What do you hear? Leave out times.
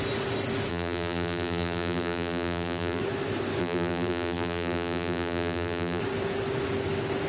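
CNC wide belt sander running while it sands rubber strips fed through on its conveyor.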